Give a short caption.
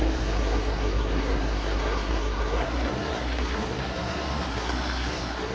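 Wind buffeting an open-air microphone.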